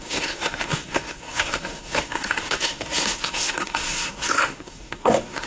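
Cardboard retail box of Xiaomi Redmi AirDots earbuds being opened by hand: the printed sleeve sliding off the inner box with scattered paper rustles, scrapes and light clicks.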